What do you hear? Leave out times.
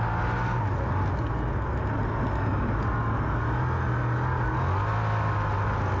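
Winged sprint car's V8 engine heard from the cockpit at racing speed.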